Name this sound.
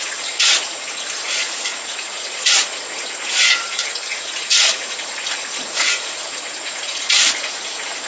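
shovel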